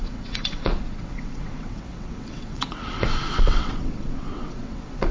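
Small metal parts of an Ingersoll-Rand 1-inch air impact wrench clicking and scraping as its selector knob and valve shaft are pried and slid out of the housing. There is a short scrape and a dull knock about three and a half seconds in.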